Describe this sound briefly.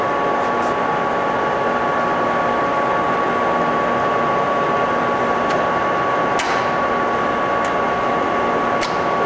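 Warner & Swasey 1A saddle-type turret lathe, driven by its 15/30 hp two-speed motor, running under power. It gives a steady gear hum and whine made of several held tones, the strongest a high whine.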